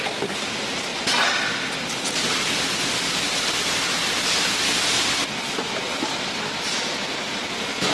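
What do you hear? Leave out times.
Food-factory production-line machinery running with a dense, steady mechanical noise and frequent clattering and knocking.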